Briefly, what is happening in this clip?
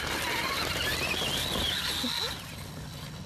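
RC monster truck driving off across loose gravel and grass.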